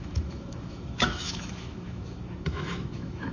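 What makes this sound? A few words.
kitchen utensils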